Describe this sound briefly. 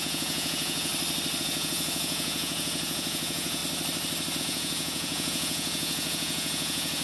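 Vertical band sawmill running steadily, its blade sawing lengthwise through a squared mahogany branch being fed past it, with a constant low hum under a high hiss.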